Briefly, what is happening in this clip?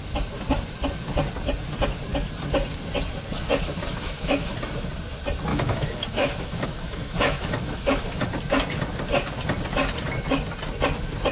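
Steam rollers running under their own steam.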